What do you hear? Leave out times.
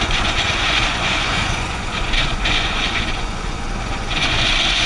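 Motorcycle on the move: wind rushing over the microphone with the engine running underneath.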